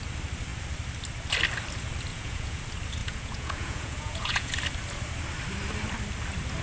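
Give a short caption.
Water sloshing, with a few short splashes over a steady low rumble.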